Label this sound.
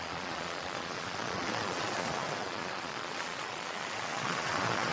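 rushing noise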